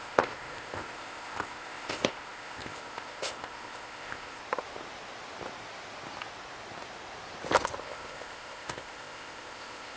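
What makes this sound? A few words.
footsteps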